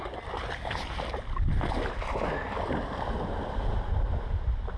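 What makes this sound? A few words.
dog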